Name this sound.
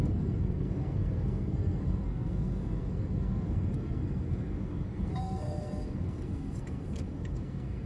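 car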